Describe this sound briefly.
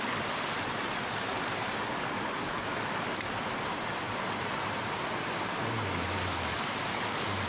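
Creek water rushing steadily over a shallow rock-ledge riffle.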